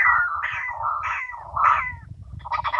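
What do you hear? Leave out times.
White-breasted waterhen (ruak-ruak) calls played as a lure through a small horn loudspeaker.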